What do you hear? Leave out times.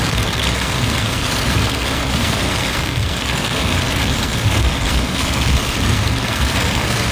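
Heavy rain hitting a car's roof and windshield, heard from inside the car, over the low rumble of the car driving on a wet road.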